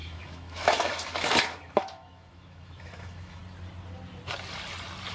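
Large aluminium basin holding live blue crabs in water being carried and set down on a mat: a second of rattling and scraping, then a sharp knock with a short metallic ring from the basin. A softer rushing noise follows near the end.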